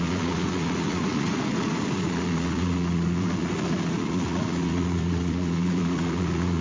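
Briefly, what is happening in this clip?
Kubota DC70 combine harvester's diesel engine and threshing works running steadily under load while it cuts and threshes rice. It is a loud, continuous low drone that slowly swells and fades, with a busy mechanical rush above it.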